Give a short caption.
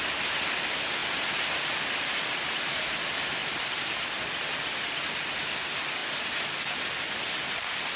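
Steady, even hiss of rainforest background sound.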